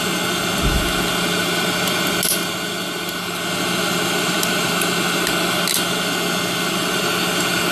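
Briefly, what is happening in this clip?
Scattered small plastic clicks and taps as the white plastic housing of a Sonoff S20 smart plug and its wiring are handled and fitted together, over a steady hiss.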